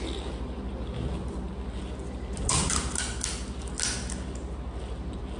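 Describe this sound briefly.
Eating pani puri close to the microphone.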